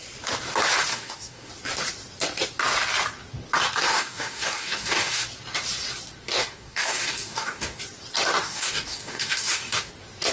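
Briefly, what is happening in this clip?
Small items and plastic packaging being handled and set down on carpet: irregular rustling, crinkling and light clicks.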